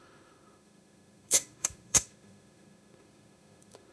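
Three short, sharp clicks, about a third of a second apart, starting about one and a half seconds in, over near silence with a faint low hum.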